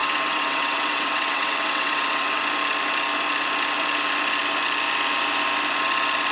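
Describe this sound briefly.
8mm film projector running.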